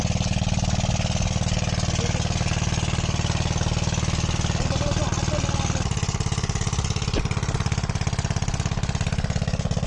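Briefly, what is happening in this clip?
A small engine starting up.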